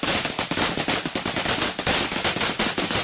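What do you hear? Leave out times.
Small-arms gunfire in a firefight: rapid automatic fire with shots packed into dense, overlapping bursts.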